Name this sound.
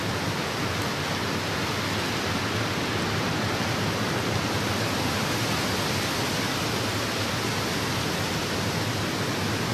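wind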